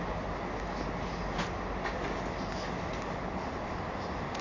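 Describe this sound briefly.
Steady running noise of a moving passenger train heard from inside the carriage, with a few short clicks.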